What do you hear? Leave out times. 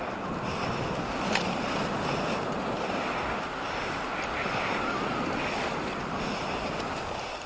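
Skis running fast over groomed, packed snow.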